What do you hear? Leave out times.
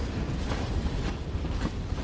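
Freight cars of a Norfolk Southern manifest train rolling past at close range, their wheels clicking rhythmically over rail joints in a steady clickety-clack.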